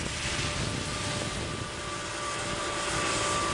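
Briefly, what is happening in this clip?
New Holland combine harvester's engine running as it drives along a wet road, a steady drone with a constant whine over it, and tyre hiss on the wet surface.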